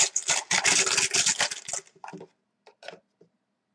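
A hand rummaging through a clear plastic tub of draw chips, a loud dense clatter of chips knocking together, stops about two seconds in. A few separate clicks follow as a single chip is picked out.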